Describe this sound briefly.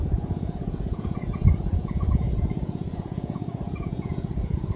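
Small birds chirping in short, scattered calls over a steady low rumble.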